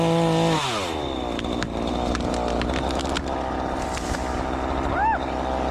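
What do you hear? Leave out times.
Cordless electric chainsaw running at full speed with a steady whine.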